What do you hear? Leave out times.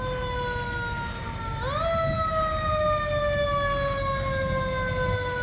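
Fire engine siren on an emergency response.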